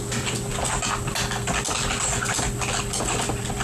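Typing on a computer keyboard: irregular light key clicks, several a second, over a faint steady electrical hum.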